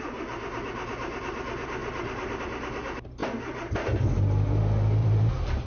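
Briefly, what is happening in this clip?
Car engines being started and running, broken by several cuts.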